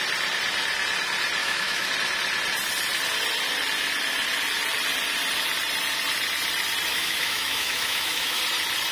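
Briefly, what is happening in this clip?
Homemade band sawmill running steadily, its blade sawing lengthwise through a large trembesi (rain tree) log, with a steady high whine over the machine noise.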